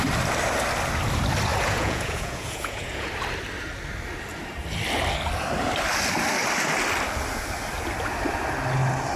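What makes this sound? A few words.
waves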